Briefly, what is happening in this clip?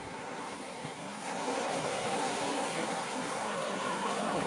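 Surf and wind noise on a seal beach, with grey seal calls over it.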